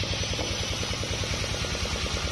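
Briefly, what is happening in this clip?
Band sawmill running steadily while sawing sonokeling rosewood, a machine drone with a fast, even low pulsing and a hiss of cutting noise above it.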